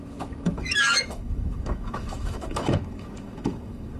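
Large fiberglass lazarette hatch lid being lowered and shut. About a second in there is a brief, loud, high scraping creak. Just before three seconds in comes a single knock as the lid comes down, with a few lighter clicks around it.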